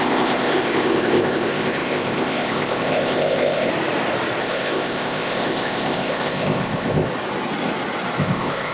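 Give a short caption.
Marx tinplate toy steam locomotive and its freight cars running on the layout track, freshly repaired.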